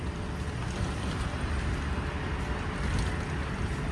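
Steady road noise of a moving car heard from inside its cabin: engine and tyres running at highway speed, heaviest in the low range.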